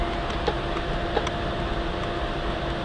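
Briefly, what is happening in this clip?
Steady hiss with a faint steady hum and scattered faint ticks, the background noise of powered-up radio equipment.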